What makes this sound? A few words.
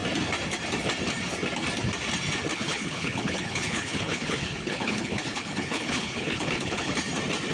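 train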